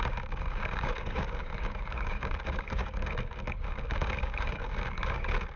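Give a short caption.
Radio-controlled car driving, heard from a camera mounted on it.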